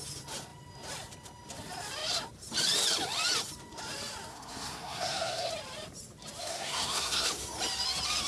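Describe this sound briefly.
Vaterra Ascender RC crawler's electric motor and geared drivetrain whining as it spins its tires through slushy snow, throwing snow. The whine rises and falls with the throttle.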